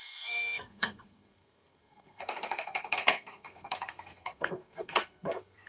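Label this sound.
saw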